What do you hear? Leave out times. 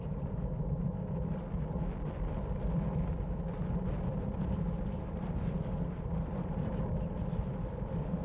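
Wind rushing over the camera microphone on a fast downhill road descent: a steady, loud, deep rumble of buffeting.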